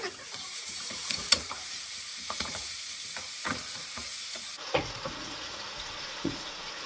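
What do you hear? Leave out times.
A run of household sounds.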